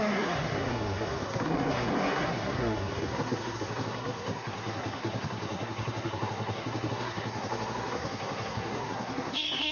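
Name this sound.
motorcycle engine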